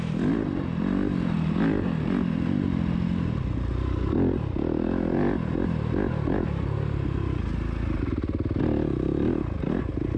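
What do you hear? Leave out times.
2020 Yamaha YZ250FX's single-cylinder four-stroke engine being ridden hard off-road, revving up and easing off over and over.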